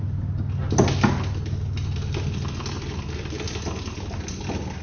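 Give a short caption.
Small plastic clicks and taps as a pick tool and fingers work the quick-connect clip on a fuel line at the fuel filter.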